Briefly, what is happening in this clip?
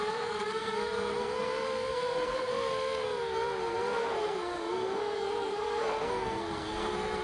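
Walkera Rodeo FPV quadcopter's motors and propellers whining steadily in flight.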